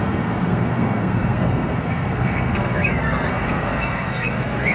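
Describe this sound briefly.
Airbus A350's Rolls-Royce Trent XWB jet engines at takeoff thrust during the takeoff roll, a steady rushing noise.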